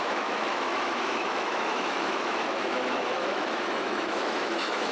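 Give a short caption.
BVG F-series three-phase U-Bahn train pulling out of an underground station and running off into the tunnel: a steady rumble of wheels on rail, with faint brief high squeals.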